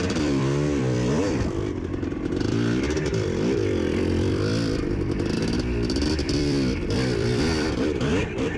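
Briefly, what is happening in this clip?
Dirt bike engine running hard under load, its pitch rising and falling again and again as the throttle is worked.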